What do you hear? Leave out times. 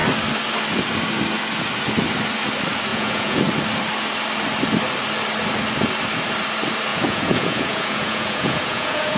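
Steady machinery hum and hiss, with a few light knocks of a stainless steel chute being handled and fitted onto the machine.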